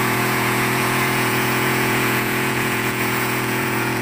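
Battery-powered agricultural sprayer pump running with a steady hum while the brass spray-gun nozzle hisses out a fine mist under pressure.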